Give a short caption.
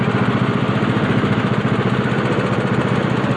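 Small gasoline engine of a ride-on track car running steadily with a rapid, even putter, heard from aboard the car.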